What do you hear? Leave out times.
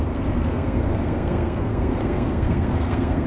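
Interior sound of a Scania K94UB city bus under way: the 9-litre six-cylinder Scania DC9 diesel drones steadily with road noise.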